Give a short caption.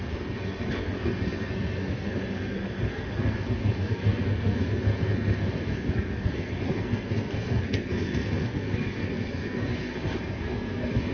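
Coaches of an express passenger train passing close by at speed.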